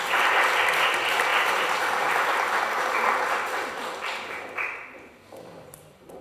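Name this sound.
applause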